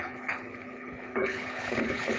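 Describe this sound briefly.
Wooden spoon stirring chopped tomatoes and green chillies into onions frying in oil in a metal pot, knocking against the pot.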